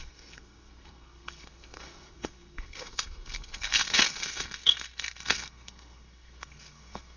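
Yu-Gi-Oh! trading cards handled and flipped through by hand, sliding and clicking against each other. A louder burst of crinkling about three and a half seconds in lasts roughly two seconds.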